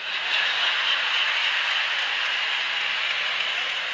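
Large audience applauding, a steady wash of clapping that swells over the first half second and then holds.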